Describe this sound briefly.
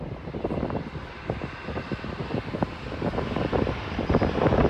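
Four-engined Singapore Airlines Airbus A380 taking off at full thrust: a continuous crackling jet rumble that swells and ebbs as the airliner lifts off and climbs away.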